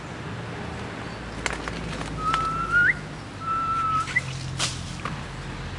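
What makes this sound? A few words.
whistling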